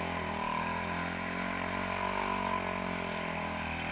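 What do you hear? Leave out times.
Quad ATV engines running and revving at low speed, the nearest being the rider's own machine.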